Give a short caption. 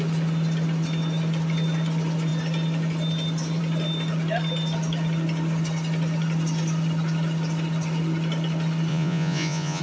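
Coconut husk shredder running at a steady speed, its three-phase induction motor and belt-driven rotor giving a constant low hum while husk fibre is fed into the hopper.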